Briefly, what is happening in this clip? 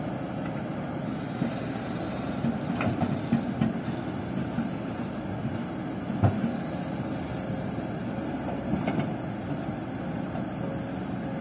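Kobelco SK200 hydraulic excavator's diesel engine running steadily, with occasional sharp knocks as the bucket works.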